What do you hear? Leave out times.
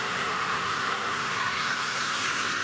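Pontiac Firebird doing a burnout.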